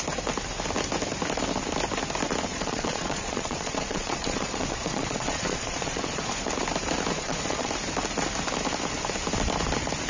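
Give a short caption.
Soft, gentle rain falling steadily on a leafy garden, with many individual drops ticking close by.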